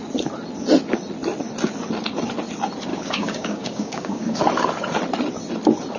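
Close-up eating sounds: scattered light clicks of forks and spoons against bowls and plates, with sipping and chewing.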